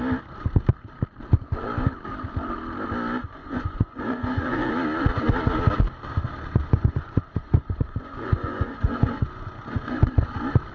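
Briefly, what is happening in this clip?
Off-road dirt bike engine revving up and easing off again and again as the throttle is worked, with constant knocks and rattles from the bike bouncing over rough ground.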